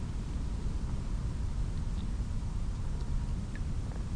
Malton, UK - frogs and toads ...
common frogs and common toads in a garden pond ... xlr sass on tripod to zoom h5 ... time edited extended unattended recording ...